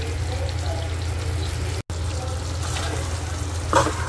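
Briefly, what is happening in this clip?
A spoon knocking and scraping against a cooking pot of chicken curry, a few sharp clinks spread out, over a steady low hum.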